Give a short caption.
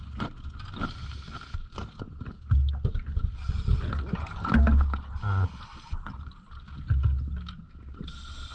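Underwater sound of a diver's breathing gear.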